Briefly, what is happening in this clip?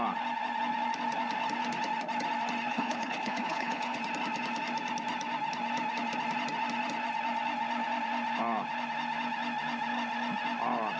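Wall-mounted heater unit's fan running with a steady hum and whine, although it has been switched off.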